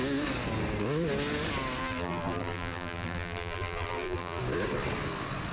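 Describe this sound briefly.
Yamaha 250 motocross bike engine, heard from on the bike, revving up and falling back again and again as the rider accelerates, shifts and brakes around the track, with wind rushing over the microphone.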